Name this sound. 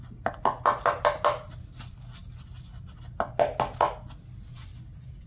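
fabric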